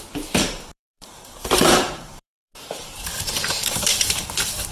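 Knocks and clatter of stored things being shifted by hand while a lawnmower is pulled out, with one louder knock about two seconds in. The sound drops out twice into dead silence where the clips are cut together, then runs on as quieter small clicks and rustling.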